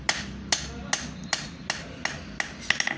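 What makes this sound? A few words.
hammer and anvil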